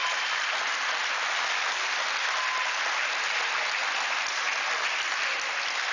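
Audience applauding, a dense steady clapping throughout.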